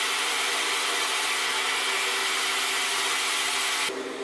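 Die grinder running with its grinding stone against the flat side of a running 14-inch Delta bandsaw blade, truing the blade to reduce its flutter: a steady hiss over the saw's hum. About four seconds in the hiss drops away, leaving the bandsaw running.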